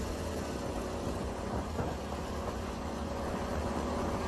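A motor vehicle's engine running steadily: a low, even hum.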